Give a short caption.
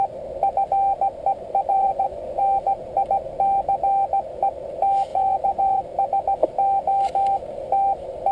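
Morse code (CW) signal from a Yaesu FT-817D transceiver's speaker: a single steady beep keyed on and off in dots and dashes over the narrow band of hiss passed by its CW filter. It is a station being received and copied by hand.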